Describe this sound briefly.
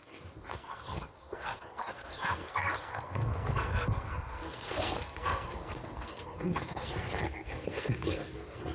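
Two Rottweilers play-wrestling on dry fallen leaves: scuffling and crackling leaves, with low dog growls coming and going.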